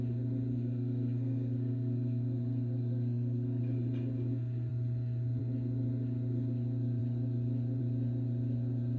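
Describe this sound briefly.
Tormek T4 sharpening machine's electric motor humming steadily as it turns the leather honing wheel.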